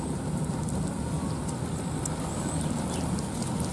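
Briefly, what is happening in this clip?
Light pattering and rustling of fingers in wet mud, water and grass at the mouth of an eel hole in a rice paddy, over a steady faint background.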